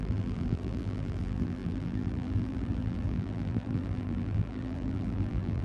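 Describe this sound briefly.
Amtrak passenger cars rolling past on the track: a steady low rumble of wheels on rail with a steady hum underneath.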